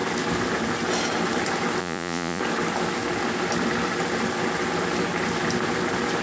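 Minced meat (qeema) and whole tomatoes simmering in water in a frying pan: a steady bubbling, with a few faint clicks.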